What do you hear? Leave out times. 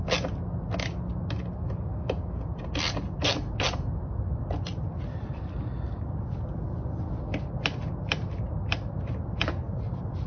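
Hand tools and small metal parts clicking and scraping as a carburetor is fastened onto a Husqvarna 360 BT leaf blower.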